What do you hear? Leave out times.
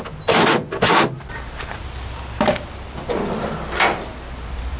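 Steel tailgate of a 1985 Toyota pickup being handled, shut and dropped open again: a string of metallic clicks, latch clunks and knocks.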